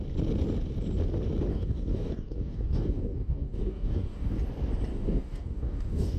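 Steady, loud low rumble of a heavy haulage rig on the move: a Peterbilt 359's Caterpillar 3406 diesel pulling a 23-tonne steam engine on a trailer, with road noise. Scattered light clinks and rattles of the load's fittings run through it.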